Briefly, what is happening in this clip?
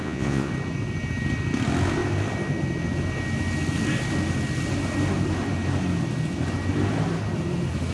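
ATV engines revving hard and unevenly as the quads churn through deep mud holes, pitch rising and falling with the throttle.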